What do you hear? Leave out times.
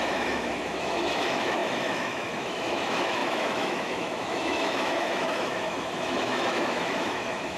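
A diesel locomotive passes through the station without stopping.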